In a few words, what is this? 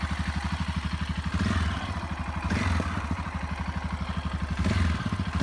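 motorcycle engine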